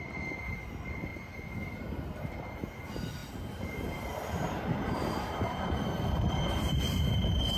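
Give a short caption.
Freight train rolling past with its wheels squealing in a steady high tone.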